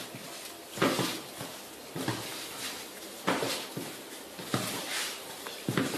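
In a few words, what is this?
dough handling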